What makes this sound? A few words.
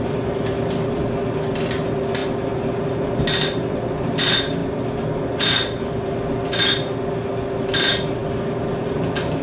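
chain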